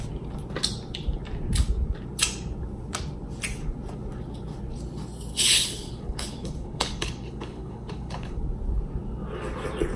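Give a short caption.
Plastic bottle of Clear American sparkling orange cream water handled and its screw cap twisted open.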